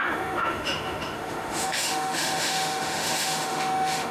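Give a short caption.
Kitchen handling sounds while pancakes are being garnished on a plate.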